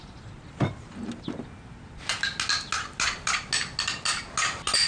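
A spoon clinking and scraping against a ceramic pot as rice porridge is scooped out: a single knock about a second in, then a quick run of light clinks, about four a second, from roughly halfway through.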